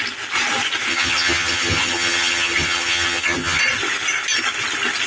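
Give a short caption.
Potato sticks deep-frying in hot oil in a stainless steel pot, a steady sizzling bubble, vigorous because the raw potatoes have just gone into the oil.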